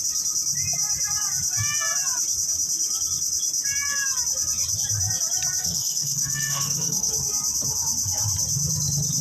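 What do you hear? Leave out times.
A steady, high-pitched chorus of insects buzzing.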